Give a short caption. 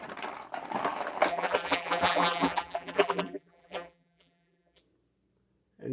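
Plastic action-figure packaging crinkling and rustling as the figure is pulled out of it, with many small clicks and crackles.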